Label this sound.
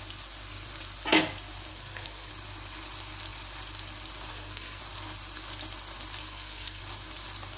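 frying food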